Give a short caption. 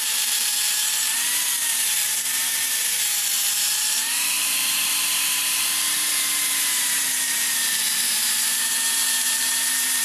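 Electric angle grinder with a blue abrasive disc running against a rusty steel sprocket: a steady motor whine over a grinding hiss.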